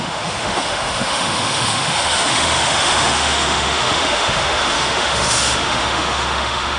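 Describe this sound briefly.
A ScotRail Class 156 Sprinter diesel multiple unit passing close by, its underfloor Cummins diesel engines running with a steady low hum under the rumble of wheels on rail.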